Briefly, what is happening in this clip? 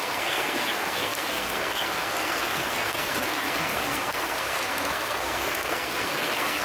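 Steady rush of fast-flowing river water. Several times, short runs of quick, high chirps from a bird sound over it.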